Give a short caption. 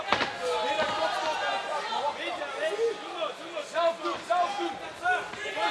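Voices calling and shouting around the ring in a large hall.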